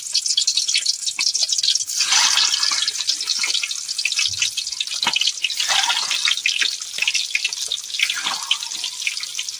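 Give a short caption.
Whole boiled eggs sizzling and crackling in hot oil in a pan.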